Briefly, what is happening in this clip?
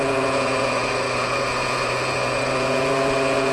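Electric motor and propeller of a Skywalker 168 FPV plane humming steadily in flight over air rush, the pitch changing in steps with the throttle.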